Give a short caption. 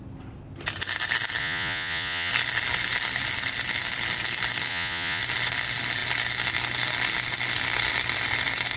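Wire-feed welder arc crackling and sizzling as a continuous bead is run on steel angle iron.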